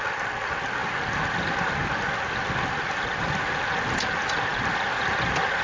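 Wind rushing over the microphone and road noise from a road bike rolling on asphalt, a steady rush, with three short sharp clicks in the last two seconds.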